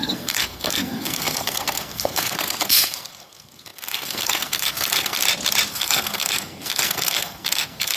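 Camera shutters clicking in quick runs of many shots, with a short pause about three seconds in.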